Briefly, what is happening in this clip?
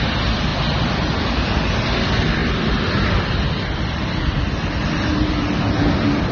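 Street ambience on a wet city road: a steady hiss of car tyres on rain-soaked asphalt as traffic passes.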